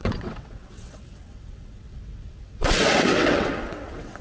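A single rifle shot from an AR-style rifle chambered in .300 Blackout, about three seconds in, with an echo that trails off over about a second and a half. A light click comes just before it, near the start.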